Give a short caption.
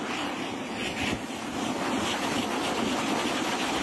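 Anar fountain fireworks strapped to a bicycle wheel, burning with a steady rushing hiss of spraying sparks.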